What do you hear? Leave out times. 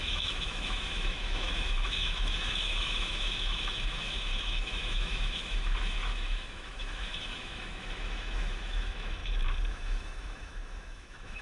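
Skis sliding and scraping over packed snow in a steady hiss, with wind buffeting the microphone in a low rumble.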